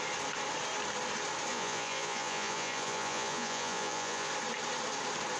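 Electric wet stone-cutting table saw running steadily, its circular blade spinning under a water spray as stone strips are fed through it.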